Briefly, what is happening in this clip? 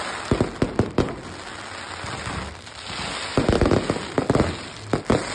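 Fireworks going off close by in rapid volleys of sharp bangs and crackles. A few short lulls break the volleys.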